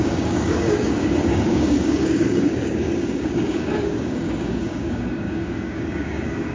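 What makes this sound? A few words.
freight train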